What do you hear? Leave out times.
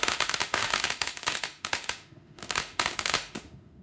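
Ground fountain firework crackling: a dense, rapid stream of small pops.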